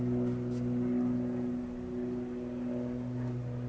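A motor running steadily, giving a low, even hum with a few clear tones that do not change.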